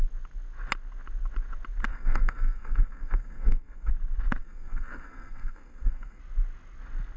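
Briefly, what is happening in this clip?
Wind buffeting a GoPro's microphone with an uneven rumble, over footsteps on a hard tennis court and a few sharp knocks.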